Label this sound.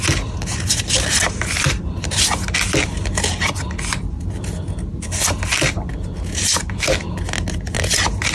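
paper cards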